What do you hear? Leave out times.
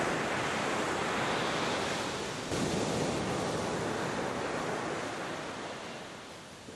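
Ocean surf breaking and washing up the beach, with wind buffeting the microphone.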